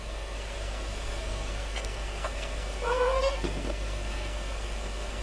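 A single short animal call, rising slightly in pitch, about three seconds in, over a steady low hum and a few faint clicks.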